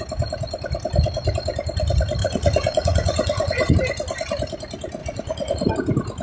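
A fishing boat's engine running steadily with an even pulse, and a single thud about four seconds in.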